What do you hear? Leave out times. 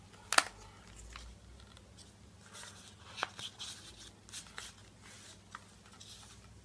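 Paper handling on a handmade scrapbook mini album: rustling and light crackling as pages are turned and tags pulled out, with scattered sharp ticks.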